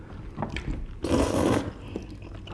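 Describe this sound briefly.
Noodles in spicy sauce being slurped in several loud, wet, drawn-in bursts.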